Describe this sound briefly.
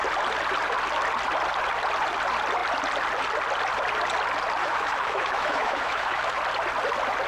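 Steady rushing hiss of running water, like a stream.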